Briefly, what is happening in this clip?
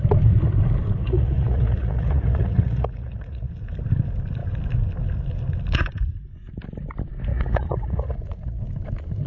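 Muffled underwater water noise heard through a diving camera housing.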